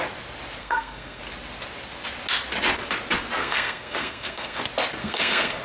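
Yellow toy nunchucks being swung and twirled: faint irregular clicks and short swishes, coming thick and fast from about two and a half seconds in.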